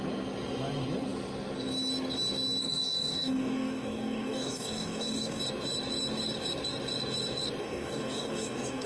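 Dental lab micromotor handpiece spinning a bur and grinding into a gypsum stone model, throwing off powder. Its thin, high whine comes in about one and a half seconds in, breaks off briefly, and returns for about three more seconds.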